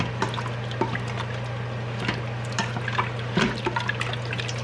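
A spatula stirring beef broth around the stainless steel inner pot of an Instant Pot: irregular clicks and scrapes of the spatula on the pot over a wet sloshing of liquid, with a steady low hum underneath.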